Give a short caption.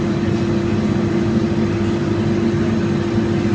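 Steady hum and whir of reef aquarium equipment, mainly pumps, over a faint wash of moving water.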